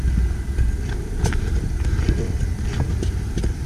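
Footsteps on a rocky, stony path at a walking pace, sharp crunches a little more than one a second, over a steady low rumble of wind on the microphone.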